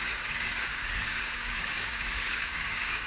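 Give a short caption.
Electric whisk running steadily at speed with a faint low hum, its beaters whipping a thickening instant-coffee cream in a glass bowl.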